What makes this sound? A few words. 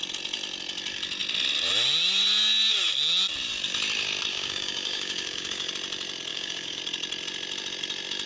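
chainsaw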